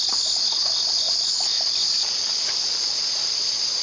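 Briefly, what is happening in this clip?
Steady, high-pitched chorus of insects chirping.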